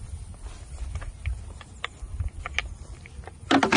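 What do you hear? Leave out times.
Hobie Mirage pedal drive being handled and fitted into a kayak's drive well: scattered clicks, rattles and knocks of plastic and metal.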